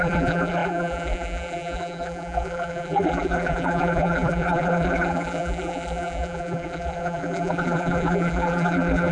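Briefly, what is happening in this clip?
Scuba diver breathing through a regulator underwater.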